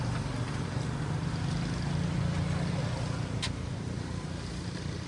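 Steady low hum of a running engine that eases off slightly after the middle, with one sharp click about three and a half seconds in.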